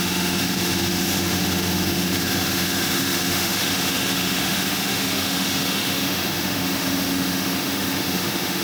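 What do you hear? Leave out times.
Window air conditioner's compressor and fan motor running with a steady hum, the unit just topped up with refrigerant gas.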